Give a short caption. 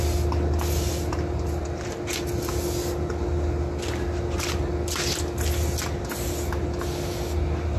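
Trigger spray bottle squirting cleaner onto a window air conditioner's case in many short squirts, over a steady low hum.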